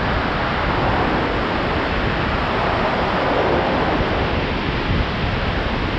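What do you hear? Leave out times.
Pacific Ocean surf breaking steadily on a wide sandy beach, a continuous wash of waves, with wind buffeting the microphone.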